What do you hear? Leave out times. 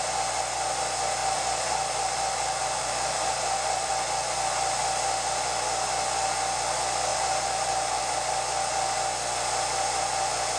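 A home-movie film projector running: a steady mechanical whir with a constant mid-pitched whine over hiss.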